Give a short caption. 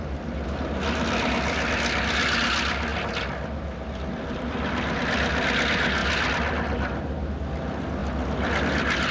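Several diesel freight locomotives working upgrade pass close by one after another.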